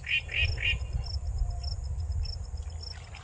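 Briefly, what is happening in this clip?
Insects chirring steadily in a regular high pulse over a low wind rumble on the microphone.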